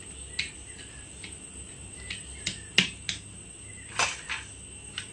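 Irregular light clicks and taps of a spatula and sliced nuts against steel plates as almonds and cashews are pressed into barfi, about eight in all, the loudest a little past two and a half seconds in.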